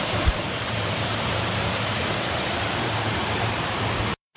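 Small creek waterfall pouring into a pool, a steady rushing of water, with one short low thump about half a second in. Near the end the sound drops out for a moment and comes back as a brighter, closer rush of cascading water.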